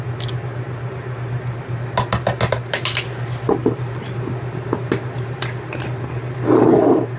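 Light clicks and taps of spice jars and their lids being handled on a kitchen counter: a quick run of clicks a little over one and a half seconds in, a few single taps after it, and a short rustle near the end, over a steady low hum.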